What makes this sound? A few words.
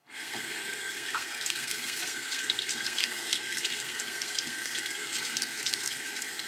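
water tap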